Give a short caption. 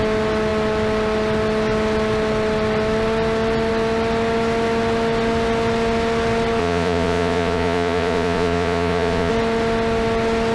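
RCTimer 5010 630KV brushless outrunner motor and propeller of an FPV delta wing in flight, heard through the onboard camera's microphone: a steady hum over wind hiss.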